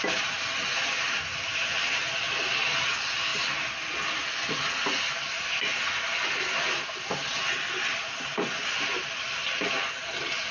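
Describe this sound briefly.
Food frying in a metal kadai while a spatula stirs it: a steady sizzle that slowly dies down, with scattered clicks of the spatula against the pan.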